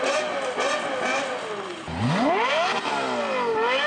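Lexus LFA's naturally aspirated 4.8-litre V10 being free-revved while the car stands still, in quick blips for about two seconds. Then the revs drop low and climb steeply to a high-pitched wail, fall back and climb again twice.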